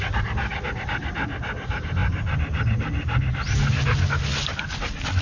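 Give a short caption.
Doberman panting quickly and evenly, mouth open.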